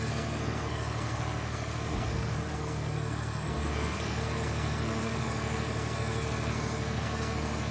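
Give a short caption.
Hydraulic power unit of a scrap car baler running steadily: a low mechanical hum with a faint high whine that dips in pitch and recovers several times as the press lids work.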